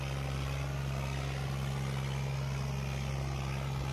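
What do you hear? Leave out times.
Diesel tractor engine running steadily under load, hauling a loaded trolley.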